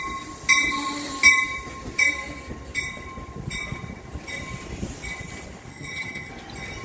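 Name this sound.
train bell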